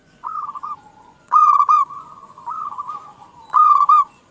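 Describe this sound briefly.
Local zebra dove (perkutut) cooing vigorously.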